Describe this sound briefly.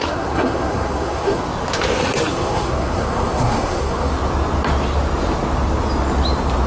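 A few sharp clicks and knocks of hands handling intake pipes and hoses on a switched-off engine.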